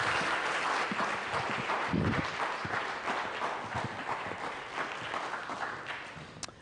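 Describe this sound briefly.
Audience applauding.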